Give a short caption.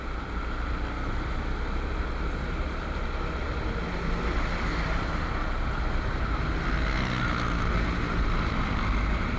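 Wind rushing over the microphone of a moving motorcycle, with the engine and road noise running underneath.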